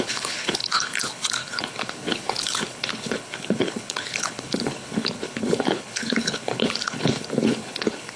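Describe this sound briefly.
Close-miked crunching bites and chewing of brittle white slabs.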